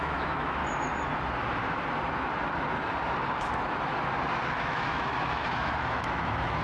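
Steady wash of outdoor urban background noise, with a couple of faint clicks.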